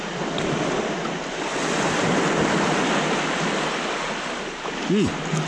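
Surf washing on a pebble shore, a steady hiss of waves. About five seconds in, a man gives a short hummed 'mm'.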